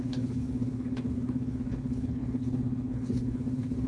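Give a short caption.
A steady low hum, with a few faint ticks and rustles as sheets of construction paper are moved and a blank sheet is laid down.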